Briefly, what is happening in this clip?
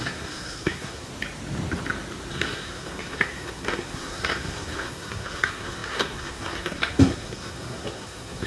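A person biting and chewing a bread roll filled with red and green peppers, close to the microphone: a steady run of small, short mouth clicks and soft crunches.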